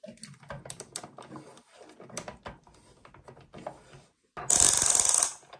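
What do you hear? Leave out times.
Toys and their packaging being handled: irregular clicks and taps, with several short bursts of rustling.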